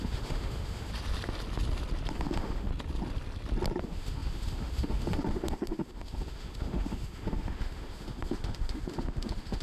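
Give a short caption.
Kona Process 153 mountain bike riding fast down a leaf-covered dirt trail: tyres rolling over dry leaves and dirt with a steady rumble, and the frame and parts rattling and knocking over bumps, with some wind on the microphone.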